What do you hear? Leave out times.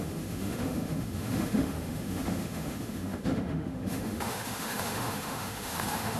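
Wooden foot-pedal rice thresher running steadily: its wire-toothed drum whirs and rattles as rice stalks are held against it and stripped of grain.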